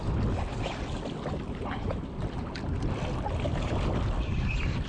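Wind buffeting the microphone, a steady low rumble, over water noise, with a few small knocks about two seconds in.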